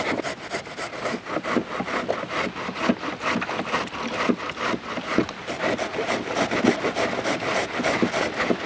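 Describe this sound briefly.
Raw carrots being grated by hand on a stainless-steel box grater: a steady rasping scrape made of quick, repeated strokes.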